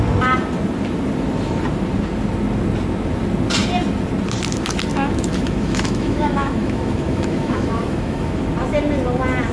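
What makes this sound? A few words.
coffee machine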